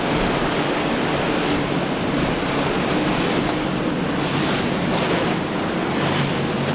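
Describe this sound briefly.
Rough surf and choppy water washing, with wind buffeting the microphone.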